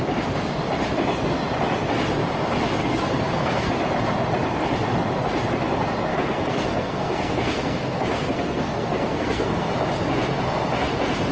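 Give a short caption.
Container freight train passing at speed: a steady rumble of wagon wheels with fast clickety-clack over the rail joints.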